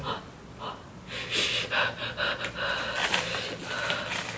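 A person panting and gasping through an open mouth, a run of quick, airy breaths starting about a second in: the mouth is burning from very spicy Samyang fire noodles.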